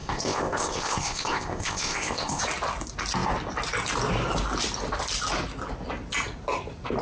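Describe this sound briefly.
Two people slurping fire hot spicy instant noodles and chewing them, a run of irregular wet slurps and mouth sounds close to the microphone.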